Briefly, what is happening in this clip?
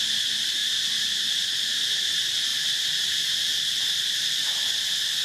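Steady, shrill chorus of insects droning without a break.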